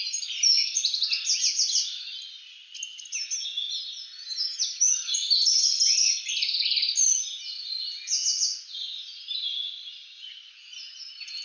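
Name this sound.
animal chorus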